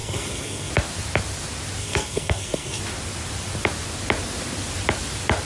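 Stylus tip tapping and clicking on a tablet's glass screen while numbers are handwritten, about a dozen faint, sharp clicks at irregular intervals over a low steady hum.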